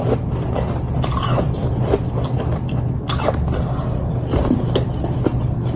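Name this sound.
ice chewing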